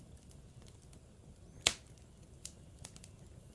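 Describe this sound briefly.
Fireplace fire crackling.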